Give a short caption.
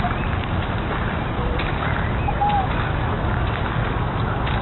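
Mixed flock of swans and ducks calling.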